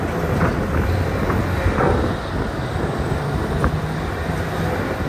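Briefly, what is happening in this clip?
Large Caterpillar wheel loader's diesel engine working steadily under load while its long lever attachment pries at a marble block.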